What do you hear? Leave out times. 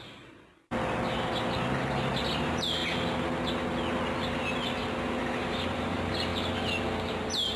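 Outdoor ambience of birds chirping, short falling calls repeated now and then over a steady low hum.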